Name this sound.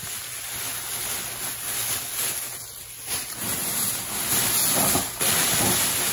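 rustling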